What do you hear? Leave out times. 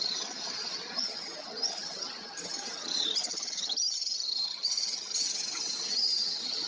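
Dawn chorus of small songbirds.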